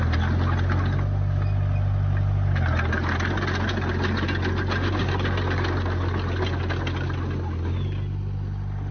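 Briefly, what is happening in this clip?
Komatsu D20P bulldozer's diesel engine working under load.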